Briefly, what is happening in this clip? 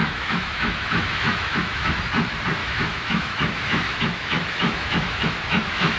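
Caledonian Railway 439 Class 0-4-4T tank locomotive No. 419 approaching under steam with a passenger train, its exhaust beating in a regular rhythm. It grows steadily louder as it nears.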